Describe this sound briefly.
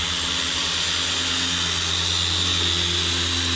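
Electric machine polisher running steadily while buffing polish into a jet ski's hull: a motor hum with a high whir, with small shifts in the motor note as the pad is worked over the surface.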